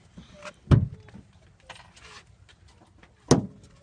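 Two solid thuds, about two and a half seconds apart, from the Nissan NV van's hinged rear door meeting the magnetic hold-open catch on the van's side.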